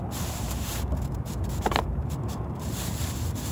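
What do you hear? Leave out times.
Plastic wrapping rustling and crinkling in short stretches as it is handled around raw meat, over a steady low rumble of wind on the microphone.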